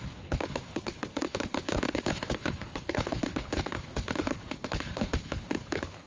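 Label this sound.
fireworks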